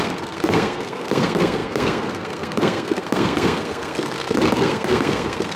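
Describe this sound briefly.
Fireworks display firing without a break.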